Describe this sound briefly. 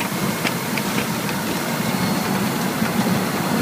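Steady low rumble of a car driving slowly, heard from inside the cabin, with faint light ticking on top.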